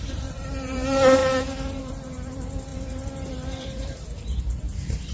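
A honeybee's wings buzzing in flight: a steady hum that swells as it passes close about a second in, then fades away a little past the middle.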